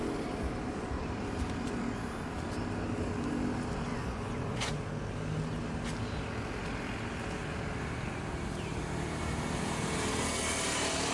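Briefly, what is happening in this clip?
Road traffic with a steady low engine rumble. Two vehicles pass close by.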